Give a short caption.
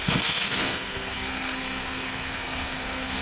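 Pneumatic wire-stripping and terminal-crimping machine cycling.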